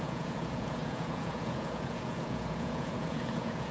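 Steady low background hum and hiss, even throughout, with no distinct events.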